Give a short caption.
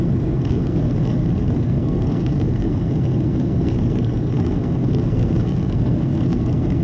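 Steady, deep cabin noise of a Boeing 737 in flight: its jet engines and the air rushing past, heard from a window seat inside the passenger cabin.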